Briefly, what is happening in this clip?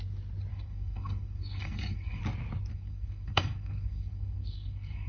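Small clicks and rustles of silicone Squigz suction-cup pieces being handled and pressed together.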